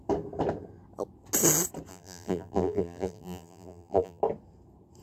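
A child's voice making short wordless vocal noises, with one sharp breathy burst about one and a half seconds in.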